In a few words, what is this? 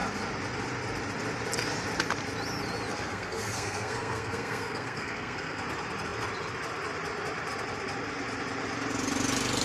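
background noise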